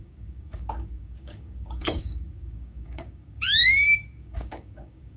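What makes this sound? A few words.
canary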